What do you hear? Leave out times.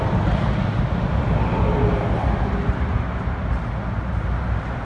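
Steady rumble of road traffic, a continuous low noise with no distinct passes or impacts.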